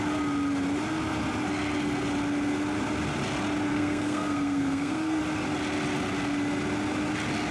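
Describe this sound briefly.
Harsco 6700SJ2 rail tamping machine running steadily with a strong engine and hydraulic hum. The hum's pitch sags briefly several times as the tamping tools work the ballast.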